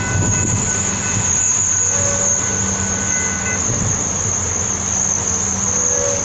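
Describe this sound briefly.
A train passing.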